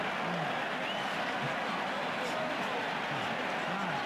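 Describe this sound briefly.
Large arena crowd cheering and shouting, a steady dense wash of many voices with scattered individual shouts rising out of it.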